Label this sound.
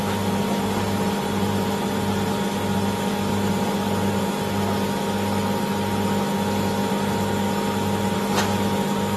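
electrical hum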